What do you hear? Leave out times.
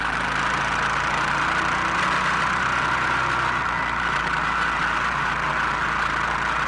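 Honda Foreman 450 ES quad's single-cylinder four-stroke engine running steadily while it tows sleds, heard close up from a camera mounted on the back of the quad.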